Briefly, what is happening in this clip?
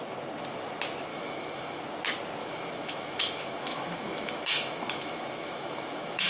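Sharp, irregular clicks of small hard parts.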